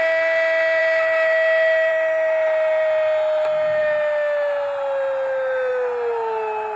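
A football commentator's long drawn-out goal cry, 'gooool', one held note of over seven seconds that slides gently down in pitch and fades toward the end before breaking off.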